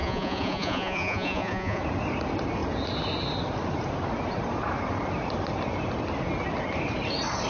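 Great spotted woodpecker pecking at tree bark while foraging: light, scattered taps. Other small birds sing short high whistles and chirps over a steady low rumble.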